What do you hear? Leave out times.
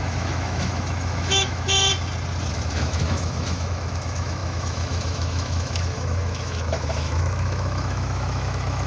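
Diesel engine of a JCB 3DX backhoe loader running while it works, its note rising and falling with the load several times.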